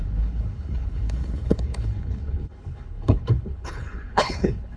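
Car engine idling, heard from inside the cabin as a steady low rumble that drops off about two and a half seconds in. After that come sharp clicks and knocks from the passenger door as someone outside works the handle and opens it.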